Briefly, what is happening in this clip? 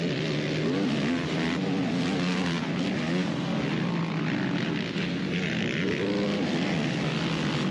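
Racing ATV engines revving hard on a motocross track, their pitch rising and falling continuously with the throttle.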